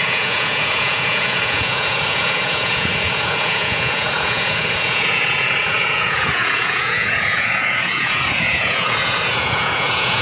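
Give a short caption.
Handheld gas brazing torch burning with a steady rushing flame while a copper refrigerant pipe joint is brazed.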